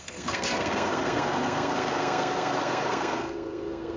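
Small portable petrol generator engine starting up about half a second in and running with a fast, buzzing engine note. The sound drops away shortly before the end.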